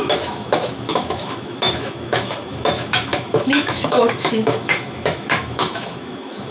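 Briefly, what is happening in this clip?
Metal spatula scraping and clinking against a stainless steel kadai while stirring a thick onion and tomato masala, a quick irregular run of scrapes and knocks with a couple of short pauses.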